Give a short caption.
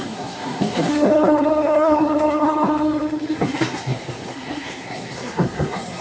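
MMTS electric multiple unit commuter train passing close by, its wheels clattering over the rail joints.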